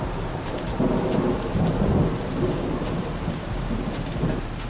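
Heavy rain pouring down. About a second in, a low rumble of thunder rises over it and rolls on until near the end.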